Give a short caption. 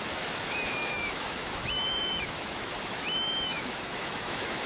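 Steady, full rush of a cascading waterfall, water pouring over rock ledges into a pool.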